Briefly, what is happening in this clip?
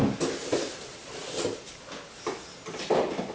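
A series of separate knocks and clatters from kitchen cupboard items and cabinet doors being handled.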